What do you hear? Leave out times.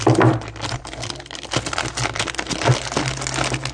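Clear plastic bag crinkling and crackling as small hard plastic model-kit tyres are handled in it, with a few louder clicks and rustles.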